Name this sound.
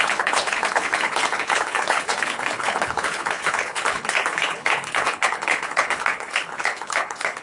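applause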